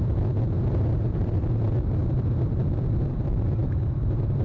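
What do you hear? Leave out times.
Steady low rumble, unchanging throughout, with no bird calls.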